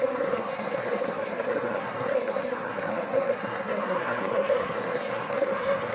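Steady mechanical drone with a constant mid-pitched hum, the running machinery of an indoor ice rink, even in level throughout, with a brief faint hiss about six seconds in.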